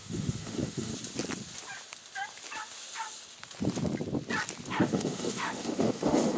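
Podenco Andaluz hunting dogs giving short, high yelps, about three a second, each falling in pitch. Loud rustling and footsteps through dense vegetation join in about three seconds in.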